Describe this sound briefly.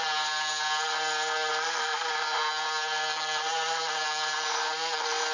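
Cordless reciprocating saw with a bi-metal blade cutting through the hardened strip steel of a catalytic-converter strap on an exhaust pipe.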